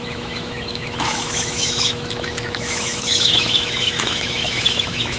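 Spinning reel cranked in short spells as a small river catfish is reeled in on a light rod, with a few clicks and a faint steady hum underneath.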